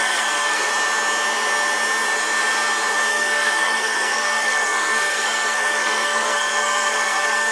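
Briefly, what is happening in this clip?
Industrial sewing machine stitching vinyl over foam.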